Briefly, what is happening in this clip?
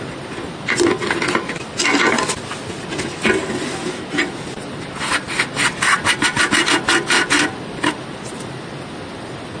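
Cleaning the outside of a Shimano HB-TX505 bicycle front hub: irregular scrubbing and rubbing strokes in bursts.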